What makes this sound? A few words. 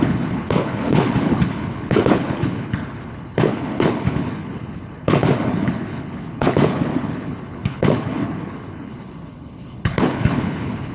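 fireworks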